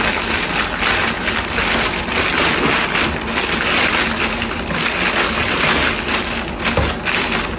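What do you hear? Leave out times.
Clear cellophane gift-basket wrap crinkling and crackling continuously as it is handled and its ribbon untied.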